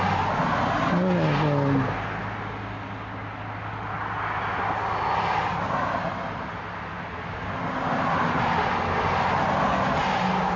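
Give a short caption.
Road traffic going by.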